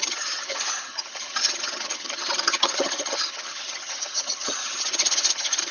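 Wrapping being unwound from a freshly glued guitar headstock and a cloth pulled off the joint: quick, irregular rustling, rubbing and light scraping of cord and fabric against the lacquered wood.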